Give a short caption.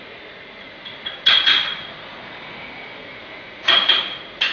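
A spoon stirring salt into water in a drinking glass, clinking against the glass.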